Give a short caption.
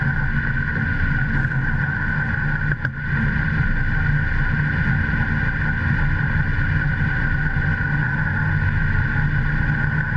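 Modified race car's V8 engine running steadily at speed, heard loud and close from a camera mounted on the car.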